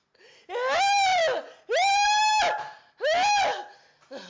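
A woman screaming in three long, high-pitched cries, each about a second long and each rising and then falling in pitch.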